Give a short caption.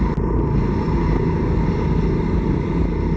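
Helicopter rotors and turbine engines running on the ground, a loud, steady noise with a high whine that comes and goes.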